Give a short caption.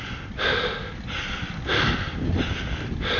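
A cyclist breathing hard from the effort of climbing a 12% gradient. It is rhythmic panting.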